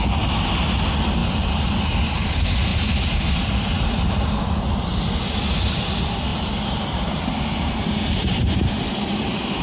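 Three-engined business jet's turbofan engines running as the jet rolls along the runway: a steady jet whine that swells and fades in pitch colour, over an uneven low rumble.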